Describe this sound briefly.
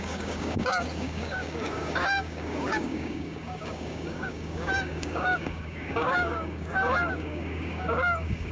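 Canada geese honking over and over.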